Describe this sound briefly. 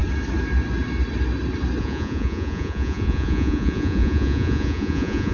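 Freight train tank cars rolling past at a grade crossing: a steady low rumble of steel wheels on the rails.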